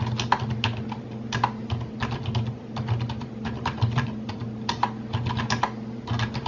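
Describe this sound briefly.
Typing on a Logitech K400 Plus wireless keyboard with nearly flat keycaps: a quick, irregular run of light key clicks over a steady low hum.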